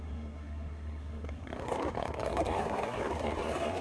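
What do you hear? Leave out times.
Air compressor running with a steady low hum.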